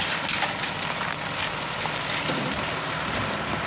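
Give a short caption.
A ute's tyres rolling slowly over fallen branches and dry sticks on a dirt track, the twigs snapping and crackling in many sharp cracks over the low noise of the vehicle creeping along.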